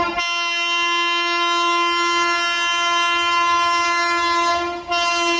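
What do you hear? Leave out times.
Locomotive horn of the approaching 12350 New Delhi–Godda Humsafar Express sounding one long, loud blast at a steady pitch.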